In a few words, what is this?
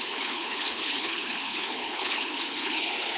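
waterfall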